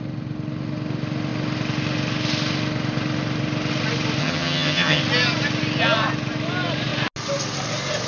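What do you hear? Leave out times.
A small engine running steadily at an even pitch, with the hiss of artificial rain spray falling on wet pavement.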